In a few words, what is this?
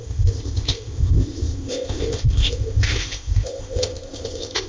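dove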